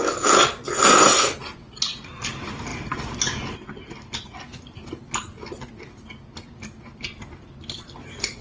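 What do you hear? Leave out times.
Close-miked eating: noodles with black-bean sauce being chewed.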